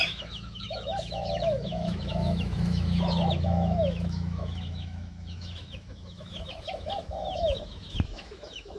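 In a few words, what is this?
chicken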